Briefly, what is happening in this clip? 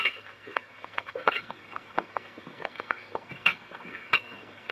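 Irregular knocks and light clinks of boating gear being handled and set down: a cooler, a jug and rope going into a small boat, about a dozen separate hits.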